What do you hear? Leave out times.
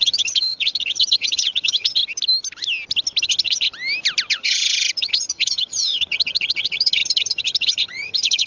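European goldfinch singing in phrases of rapid, high twittering notes. There are five phrases with short pauses between them.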